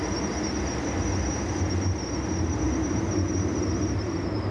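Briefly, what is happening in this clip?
MTR M-Train metro car running through a tunnel: steady rumble of wheels and running gear.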